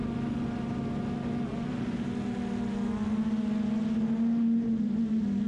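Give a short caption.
Hubsan Zino Pro quadcopter's brushless motors and propellers whining steadily, heard from a GoPro mounted on top of the drone, close to the rotors.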